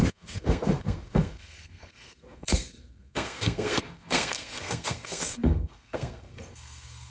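Household tidying sounds: fabric rustling and a quick string of short knocks, rustles and clatter as things are handled and set down, with one sharp click about two and a half seconds in.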